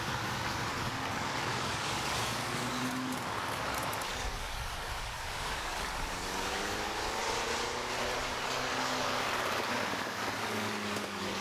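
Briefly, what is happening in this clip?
A stream of sports cars accelerating away on a wet road, over a steady hiss of tyres on wet pavement.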